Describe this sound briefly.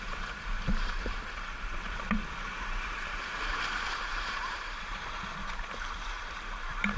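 Whitewater kayak running a rapid: a steady rush of river water.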